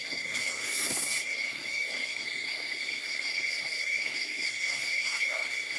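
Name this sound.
puppy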